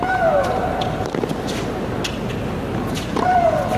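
Tennis rally: sharp racquet strikes and ball bounces, with a player letting out a long shriek that falls in pitch as she hits, twice, about three seconds apart.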